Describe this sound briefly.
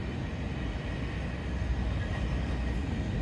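A freight train of flatcars rolling past steadily: a loud, even rumble of steel wheels on the rails with a clickety-clack over the rail joints, and now and then a faint high squeal from the wheels.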